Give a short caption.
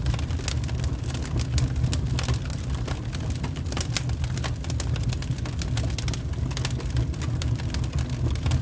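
Wood fire crackling softly in a fireplace: a steady stream of small, irregular pops and snaps.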